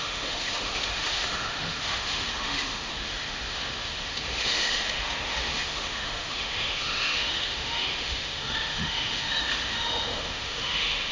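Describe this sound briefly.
Water trickling steadily into the slotted overflow gutter at the pool's edge, with faint talk in the background.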